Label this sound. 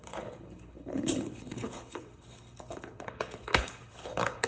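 knife chopping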